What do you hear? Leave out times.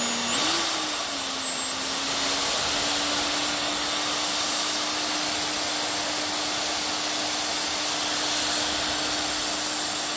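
Electric whisk with a single balloon-whisk attachment whipping eggs and sugar, its motor running with a steady hum over the whir and slosh of the frothy batter.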